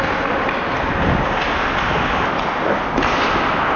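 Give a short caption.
Ice hockey skates scraping and carving on the ice during play, heard from the skater's own helmet, with scattered knocks of sticks and puck and a continuous rush of noise.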